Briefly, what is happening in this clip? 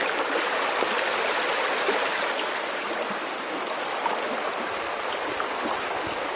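Mountain stream rushing and splashing over rocks: a steady hiss of water that swells and eases a few times.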